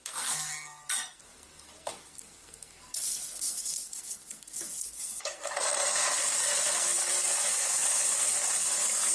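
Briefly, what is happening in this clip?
Rasping, scraping strokes of a wooden handle block worked back and forth against a hot steel tang clamped in a vise.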